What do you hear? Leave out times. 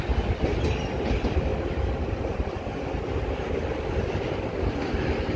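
CN diesel freight train passing close by.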